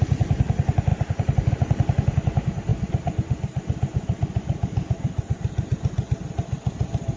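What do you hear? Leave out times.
A boat's engine running with a rapid, even pulse.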